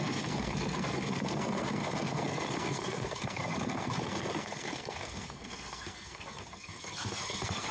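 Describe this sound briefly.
Industrial refrigerator shredder running, its cutters tearing and crushing a refrigerator's sheet-metal cabinet and foam insulation: continuous grinding and crunching with metallic clatter, in louder and quieter stretches.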